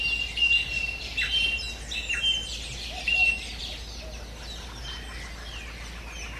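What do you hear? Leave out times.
A chorus of many forest birds calling at once, mostly quick chirps sweeping downward.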